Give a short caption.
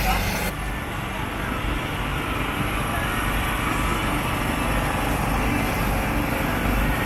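Outdoor street-market background: a steady low rumble with faint voices of people around.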